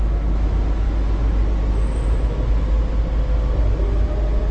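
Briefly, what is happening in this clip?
Metro train running along the track.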